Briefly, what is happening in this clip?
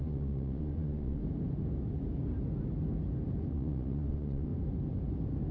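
Steady low cabin rumble inside an Airbus A320-214 in flight, from its CFM56 engines and the airflow past the fuselage, heard from a window seat over the wing.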